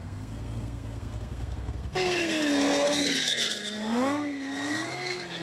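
A low steady rumble, then about two seconds in, a Chevrolet Camaro doing donuts comes in much louder: its engine revs rise and fall again and again as the rear tyres squeal and smoke.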